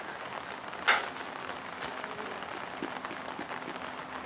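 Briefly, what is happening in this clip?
Steady hiss of rain over an outdoor sports field.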